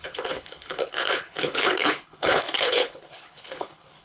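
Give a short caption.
Plastic clicks, scraping and rubbing from a VW T4 door mirror assembly being handled and worked on by hand, with irregular knocks.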